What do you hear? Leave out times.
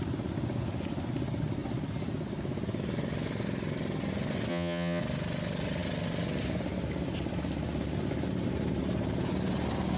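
Steady road-traffic noise from passing motorbikes and cars.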